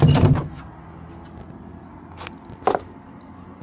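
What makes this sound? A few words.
fork scraping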